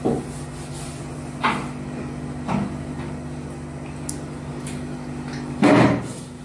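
A few short knocks and bumps in a small tiled bathroom, the last and loudest about six seconds in, over a steady low hum.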